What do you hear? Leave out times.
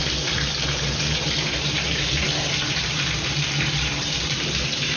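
Water pouring in a steady stream from a bare shower-arm pipe stub, with no shower head fitted, splashing onto the shower floor: a continuous, even rushing hiss.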